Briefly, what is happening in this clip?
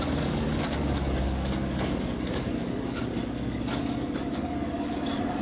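Road traffic passing close by.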